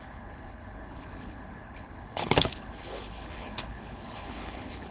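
A knife cutting a small dahlia tuber away from the clump: a short crackling snap about halfway through, then a single click about a second later, over low room noise with a faint steady hum.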